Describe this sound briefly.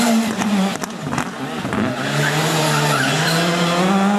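Rally car engine under hard acceleration.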